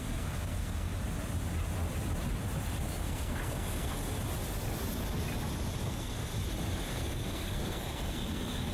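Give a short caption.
Narrow-gauge steam locomotive hauling a passenger train, approaching and passing close by, its running noise growing louder, with wind buffeting the microphone.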